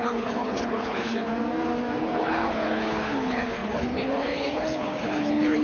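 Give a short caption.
Several Super 1600 rallycross cars, small front-wheel-drive hatchbacks with 1.6-litre engines, racing at full throttle. Several engine notes rise and fall together as they shift gear and brake for a corner, with scattered sharp clicks and cracks over the top.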